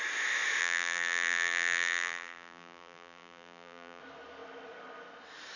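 A long draw on a Vapwiz Pollux 25 pen-style vape fitted with a 0.2-ohm coil: a steady airy hiss of air pulled through the device for about two seconds, then quiet. Near the end comes a shorter, softer breathy hiss as the vapour is breathed out.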